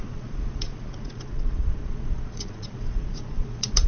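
Small sharp clicks and snaps of hand cutters clipping 3D-printed plastic support material off a model part: a few scattered snips, then several in quick succession near the end.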